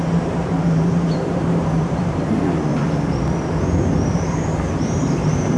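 Boeing E-3 Sentry AWACS jet's four TF33 turbofan engines droning steadily as it passes low overhead, with a constant low hum under the engine noise. In the second half, a bird chirps in a quick run of short high notes.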